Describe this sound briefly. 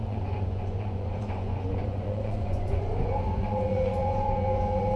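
Steady low machinery hum in a ship-to-shore container gantry crane's operator cab.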